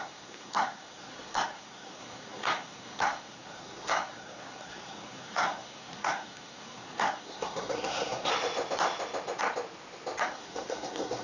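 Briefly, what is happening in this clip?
Small hammer tapping a steel engraving chisel into a silver plate set in pitch.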